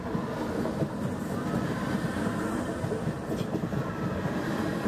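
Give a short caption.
DART electric commuter train passing close by, a steady rumble with the clatter of its wheels over the rails.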